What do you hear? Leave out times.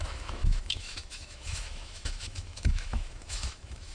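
Dry sand-and-cement block crushed and crumbled by hand: gritty crunching and crackling with falling sand pattering.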